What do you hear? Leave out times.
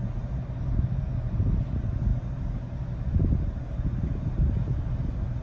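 Steady low rumble of road traffic.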